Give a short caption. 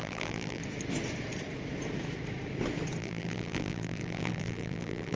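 Steady hum of surrounding road traffic.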